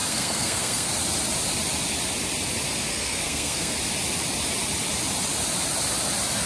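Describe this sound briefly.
Steady rush of Russell Falls, a tiered waterfall, pouring onto the rocky creek below it.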